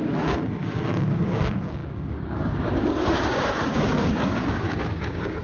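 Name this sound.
jet engine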